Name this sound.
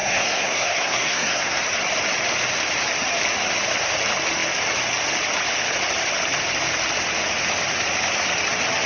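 fountain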